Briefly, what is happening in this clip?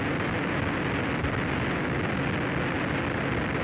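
Harsh noise wall: a loud, dense wall of distorted noise that holds steady without a break or change, heavy in the lows and mids with little treble, and a few steady low tones buried in it.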